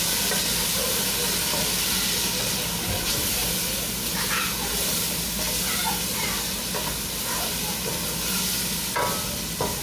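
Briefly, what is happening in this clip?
Ground spices (turmeric, red chili, coriander) sizzling in a stainless steel pot while being stirred with a wooden spatula.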